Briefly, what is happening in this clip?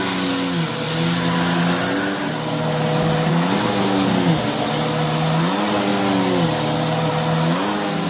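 Bissell upright vacuum cleaner running on carpet, a steady motor hum with a high whine.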